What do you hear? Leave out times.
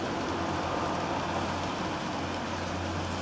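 Police helicopter circling overhead.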